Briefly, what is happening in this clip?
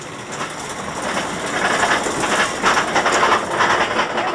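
Arrow mine train roller coaster heard from the front seat: the cars rattle loudly along the steel track, go quieter while the train climbs the chain lift.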